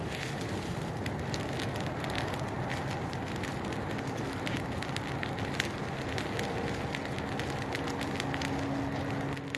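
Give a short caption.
Bonfire of dry brush, twigs and grass burning steadily, with frequent sharp crackles and pops.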